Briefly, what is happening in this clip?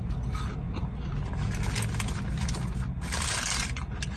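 Chewing a burger, with the paper wrapper crinkling as it is handled, in several rustling spells. Under it runs a steady low rumble of outdoor noise coming in through the open car windows.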